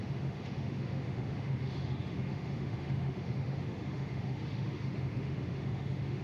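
A steady low hum and hiss with no change in level, with a few faint, brief high-pitched chirps over it.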